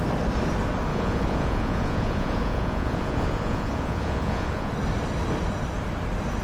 Rijeka, Croatia - train rijeka street